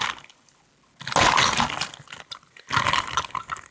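Clear plastic toy bag crinkling and crackling as it is pulled and worked open by hand, in three bursts, the loudest about one and a half seconds in.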